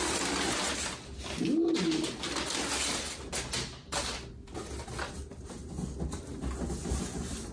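Crinkling and rustling of brown kraft-paper packing and cardboard flaps as a large shipping box is opened and its padding pulled away, with a few light knocks. A short hummed 'hmm' that rises and falls comes about one and a half seconds in.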